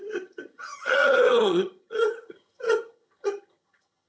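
A man laughing in a quick run of high-pitched bursts, then one longer drawn-out laugh about a second in, then a few short bursts trailing off.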